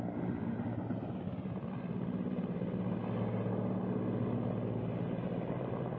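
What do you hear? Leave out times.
Mi-17 transport helicopter flying low.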